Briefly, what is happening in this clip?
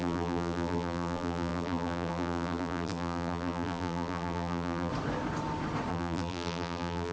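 Long, older Hitachi escalator, in service since the JNR era, running under a rider: a steady mechanical rumble from the moving steps and drive, with a constant low hum and a faint higher whine.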